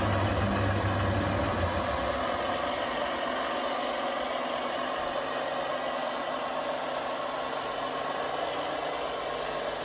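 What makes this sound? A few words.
RC truck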